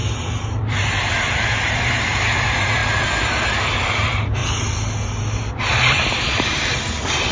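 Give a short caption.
A person blowing into the valve of an inflatable ultralight camping pillow: about seven long, hissing puffs with short pauses for breath between them.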